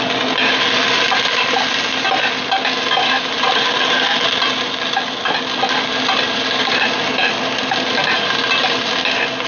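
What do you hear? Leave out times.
Chopped onion sizzling in hot oil in a stainless steel pot while being stirred, the metal utensil scraping and clicking against the pot.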